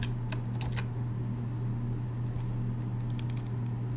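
Computer keyboard keystrokes: a few clicks in the first second as the command is finished and entered, then a sparser run of lighter taps near the end, all over a steady low hum.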